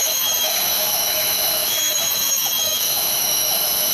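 Rainforest insect chorus: several insects holding steady high-pitched tones at once, over a lower, rapidly pulsing chirr.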